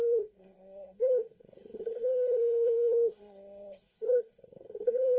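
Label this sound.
dove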